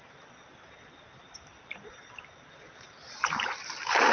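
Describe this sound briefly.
A cast net thrown onto a pond.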